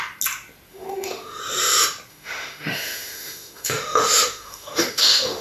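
Close-miked eating sounds of fufu with soup and chicken eaten by hand: irregular wet mouth noises, smacks and chewing, with breaths between.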